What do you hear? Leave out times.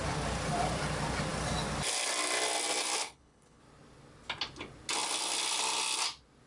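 Cordless drill boring into a purpleheart hardwood plank overhead.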